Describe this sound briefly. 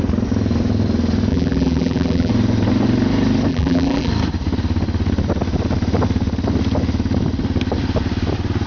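A vehicle engine running steadily while driving over a rough, potholed road, with frequent knocks and rattles from the bumps.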